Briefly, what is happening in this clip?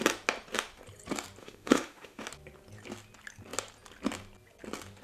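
Crunching and chewing of tanghulu.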